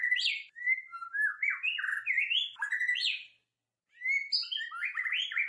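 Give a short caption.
White-rumped shama (murai batu) singing.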